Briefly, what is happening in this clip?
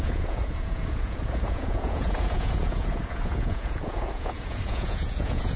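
Steady wind buffeting the microphone of a camera on a fast-moving e-mountain bike, over the rumble of its tyres rolling on a dirt and gravel trail.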